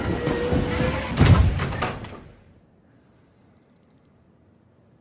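Heavy metal door sliding with a scraping rush for about three seconds, with a loud clunk about one and a half seconds in, then fading out.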